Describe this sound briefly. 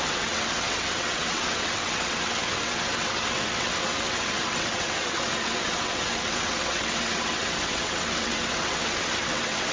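Steady rushing of a waterfall and river, with a faint low hum underneath from the train crossing the trestle above.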